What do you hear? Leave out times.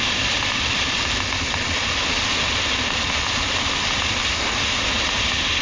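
Freefall wind rushing over a skydiver's helmet-mounted camera microphone.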